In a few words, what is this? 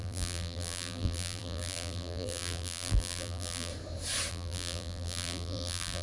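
room noise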